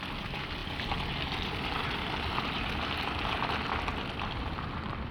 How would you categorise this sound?
Sound effects > Vehicles